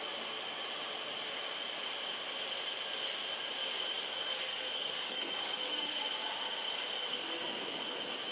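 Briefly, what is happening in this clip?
E5-series and E6-series Shinkansen trainset moving slowly along the platform.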